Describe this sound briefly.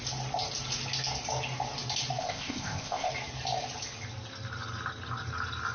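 Shower running, water spraying and splashing onto a tiled floor, with a few sharp clicks along the way.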